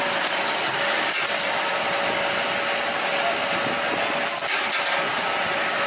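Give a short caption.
Maxxi Bimo rice combine harvester's engine running steadily close by.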